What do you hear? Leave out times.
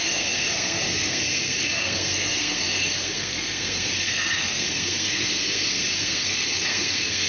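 Steady, high-pitched machinery noise of a metal fabrication shop, with a few scattered knocks.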